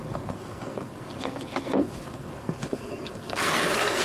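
A few small plastic clicks and taps, the sharpest about two seconds in, as a syringe is handled in a plastic epoxy mixing cup; then, about three and a half seconds in, paper starts rustling as it is moved about.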